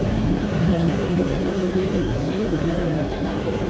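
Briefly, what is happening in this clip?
Steady low rumbling background noise with a hum, even throughout and with no distinct events.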